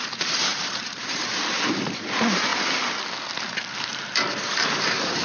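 Trash being dug through by hand: a continuous rustling and crunching of bags and debris, full of small sharp cracks and knocks.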